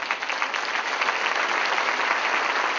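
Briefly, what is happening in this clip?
Audience applauding.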